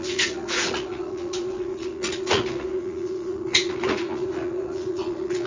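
Scattered clicks and short scrapes of hands working at a metal window frame during a window fitting, over a steady low hum.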